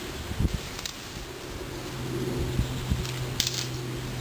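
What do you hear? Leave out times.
Leafy branches rustling, with sharp cracks of twigs now and then, as someone works on a brush lean-to shelter.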